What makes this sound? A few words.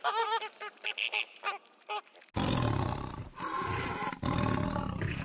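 animal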